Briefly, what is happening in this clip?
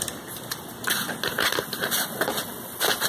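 Handling noise: irregular light taps and rustles as a pair of wire-framed glasses is moved onto a sheet of paper.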